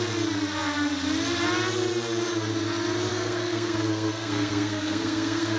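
Motors and 5-inch propellers of an FPV quadcopter whining steadily, heard from the onboard camera. The pitch wavers up and down with the throttle, dipping then rising about half a second in.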